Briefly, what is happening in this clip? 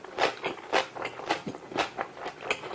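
Close-miked eating.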